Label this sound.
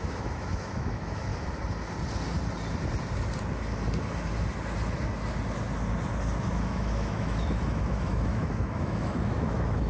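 boat engine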